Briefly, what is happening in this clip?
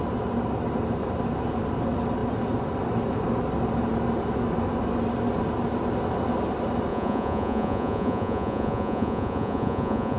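Steady engine and propeller drone with airflow noise, heard from inside the cockpit of an Esqual VM-1 (Arion Lightning) light sport plane descending on final approach.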